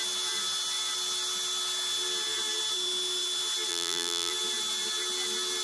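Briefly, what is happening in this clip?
Router spindle on an MPCNC (Mostly Printed CNC) machine running steadily, giving an even whine.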